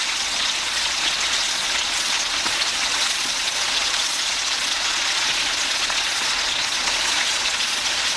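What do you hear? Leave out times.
Starch-coated chicken pieces (karaage) deep-frying in hot oil, a steady sizzle throughout.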